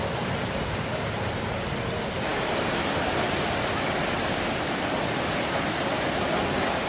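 Rushing white water of a river standing surf wave, a steady, dense roar of churning water, a little louder from about two seconds in.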